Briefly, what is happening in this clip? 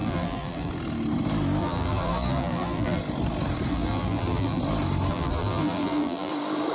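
Yamaha RX100's two-stroke single-cylinder engine being ridden, its note rising and falling with the throttle and gears.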